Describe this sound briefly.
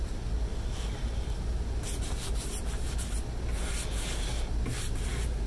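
Paintbrush strokes laying a wet liquid-wood coating onto a painted wooden tabletop.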